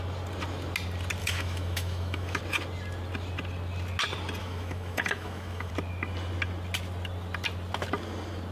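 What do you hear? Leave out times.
A fixed-blade knife cutting a notch into a sapling pole, with irregular sharp knocks and cracks as the blade bites into the wood.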